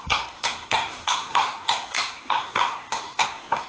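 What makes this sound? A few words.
horse hooves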